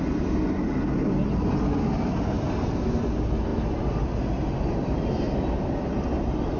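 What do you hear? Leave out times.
A Norfolk Southern double-stack intermodal container train rolling past at close range: a loud, steady rumble of railcar wheels on the rails, with a few faint clicks.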